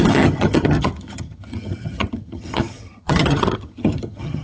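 Thick rubber seal around a Volvo 940's fuel pump access opening being pried with a screwdriver and pulled loose by hand. Irregular knocks, scrapes and rubbing of rubber and tools against the sheet-metal floor, with a sharp thump a little past three seconds in after a brief lull.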